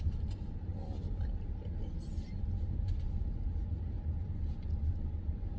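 Steady low road and engine rumble inside the cabin of a car driving along, with a few faint clicks.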